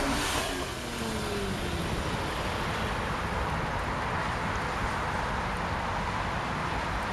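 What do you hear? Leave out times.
Performance cars' engines and exhausts revving and accelerating away, the pitch climbing through several gear changes. After a cut, a Dodge Challenger's engine gives a low, steady rumble as it pulls out.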